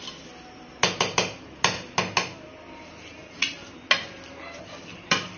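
A steel spoon stirring sugar into cooked black rice in a pressure cooker pot and clinking against the metal pot. There is a quick run of clinks about half a second in, then single clinks every second or so.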